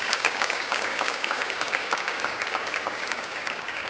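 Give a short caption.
Audience applauding.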